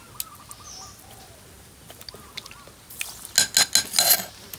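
About five quick, ringing clinks of a utensil against dishware in the second half. Faint bird chirps come before them.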